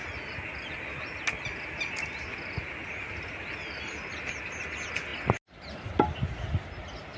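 Outdoor farm ambience: a steady high insect drone with birds chirping over it. The sound breaks off for an instant a little past halfway, and a few soft low knocks follow.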